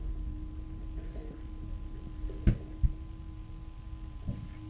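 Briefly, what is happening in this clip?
Burning wreckage of the Morpheus test lander after its crash: a steady low rumble of fire.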